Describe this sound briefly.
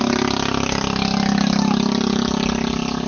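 Road traffic passing close by: cars and a motor scooter driving past.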